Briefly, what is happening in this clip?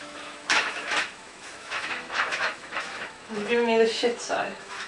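Rustling and rubbing of gaming-chair parts and packaging being handled during assembly.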